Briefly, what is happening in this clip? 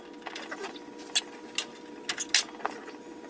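Irregular clicks, knocks and rattles of hands working loose the plastic shield and sheet-metal tube housing of a rear-projection TV's three-tube assembly, with a faint steady hum underneath.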